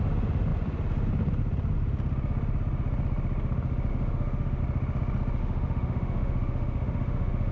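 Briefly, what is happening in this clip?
Honda Clubman motorcycle's single-cylinder engine running at a steady speed.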